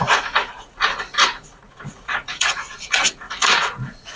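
A deck of playing cards handled in both hands: short, irregular papery rustles and clicks as the cards are worked and squared.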